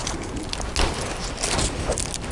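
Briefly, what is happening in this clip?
Dry sticks snapped by hand into kindling for a small wood-burning stove.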